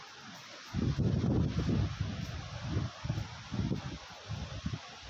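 Wind buffeting the microphone in irregular gusts, starting about half a second in, over the steady rushing hiss of the Swat River's rapids.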